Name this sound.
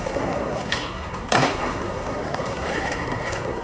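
skateboard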